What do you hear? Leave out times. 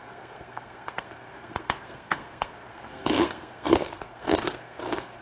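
People biting into and chewing crisp crackers topped with dip: a few light clicks.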